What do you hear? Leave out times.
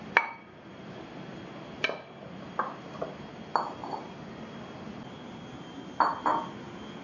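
Ceramic bowls and dishes clinking and knocking as they are handled and set down.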